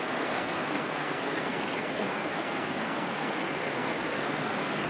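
Steady, loud rushing of heavy typhoon rain and floodwater.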